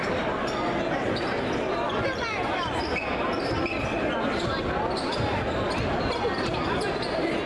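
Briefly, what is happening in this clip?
A basketball dribbling on a hardwood gym floor during a game, with spectators' voices carrying through the large, echoing hall.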